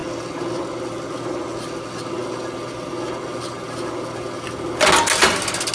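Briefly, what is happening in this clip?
Chicago Rivet riveting machine running with a steady motor hum.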